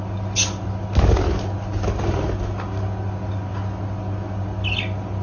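Budgerigar bathing in a glass dish of cabbage leaves, flapping its wings and rustling the leaves in one loud burst about a second in that trails off over the next second. A short budgie chirp comes near the end.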